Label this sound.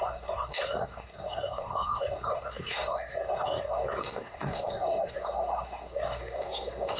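squirrel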